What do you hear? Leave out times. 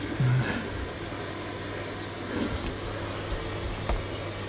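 Low steady hum with faint running water from a reef aquarium's circulation pumps and overflow.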